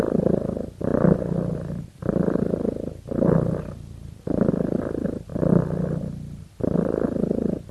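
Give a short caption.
Domestic cat purring steadily while being stroked.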